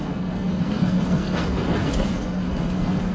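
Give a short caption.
Electric commuter train running, heard from inside the carriage.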